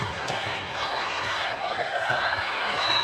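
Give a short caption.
Basketball game in a large gym: players' and spectators' voices carry across the hall, with a basketball bouncing on the hardwood floor.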